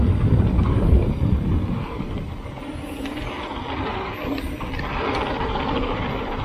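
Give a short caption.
Mountain bike riding down a rocky enduro singletrack: tyres rumbling over rocks and roots, with the chain and frame rattling and clicking throughout.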